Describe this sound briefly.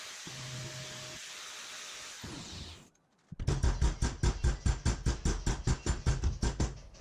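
An angle grinder running against a steel part clamped in a vise, stopping briefly and starting again.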